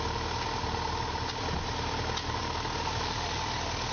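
A large scooter's engine idling steadily.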